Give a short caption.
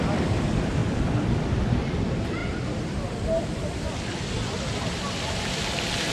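Wind buffeting the microphone of a moving bicycle as a low rumble, with faint voices of people nearby.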